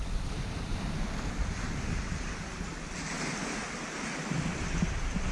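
Wind buffeting the microphone over small lake waves washing onto a rocky shore: a steady rush with uneven low rumbles.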